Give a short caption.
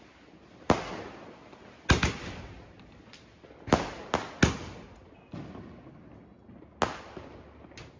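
Aerial fireworks bursting overhead: about a dozen sharp bangs at irregular intervals, some in quick pairs and triples, each trailing off in an echo.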